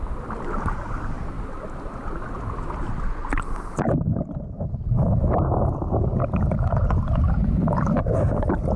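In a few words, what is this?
underwater water noise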